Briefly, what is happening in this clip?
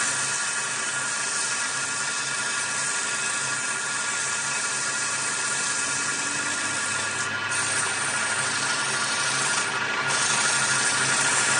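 Wood lathe running, with a steady rubbing, hissing noise from the spinning wood being worked and a constant motor hum underneath.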